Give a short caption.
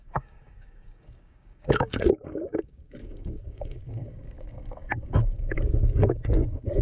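Muffled underwater sound picked up by a camera during a spearfishing dive: water gurgling and rushing against the housing, with a wavering hum that comes and goes and scattered knocks and clicks as the speared fish and speargun are handled.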